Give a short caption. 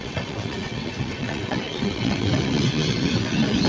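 Freight train passing at speed, its wagon wheels clattering steadily over the rail joints.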